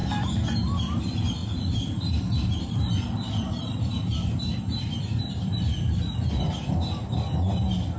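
Small birds chirping again and again over a steady low outdoor rumble.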